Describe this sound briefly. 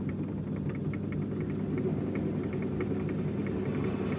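Myford ML7 hobby lathe running, with a steady hum and a light rapid ticking.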